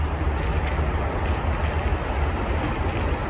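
Jeep Wrangler JL running steadily as it crawls along a muddy trail: a low, even rumble with a few faint clicks.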